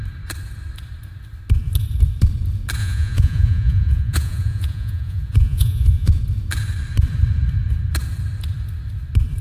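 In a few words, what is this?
thumps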